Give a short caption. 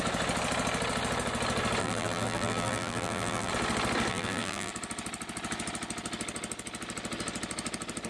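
Exmark walk-behind mower's small gas engine running steadily shortly after a cold start on choke.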